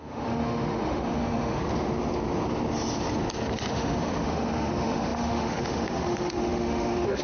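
Steady machinery hum with several held tones from a rooftop HVAC unit running, with a few light clicks over it.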